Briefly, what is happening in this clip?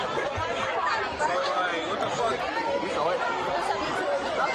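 Several teenagers talking over one another close to the microphone, no single voice clear, with the chatter of a school lunchroom behind.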